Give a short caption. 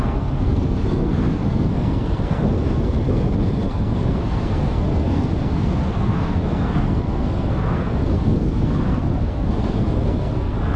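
A car driving along at a steady pace: an even rumble of road and wind noise, heaviest in the low range, with no change in pitch or level.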